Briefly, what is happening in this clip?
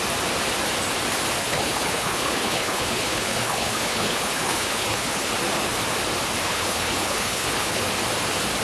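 A steady, even rushing noise that does not change.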